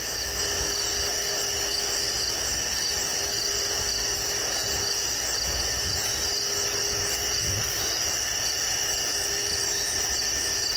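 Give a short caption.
Night-time insect chorus: a steady high trilling at several pitches.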